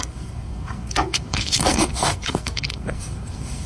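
Rustling and handling noise: a quick cluster of sharp crackles and taps in the middle as the recording device is moved about and set down on a bed.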